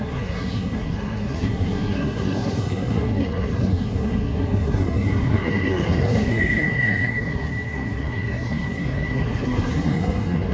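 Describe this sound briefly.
Double-stack intermodal freight cars rolling steadily past on a curve, a continuous rumble and clatter of steel wheels on rail.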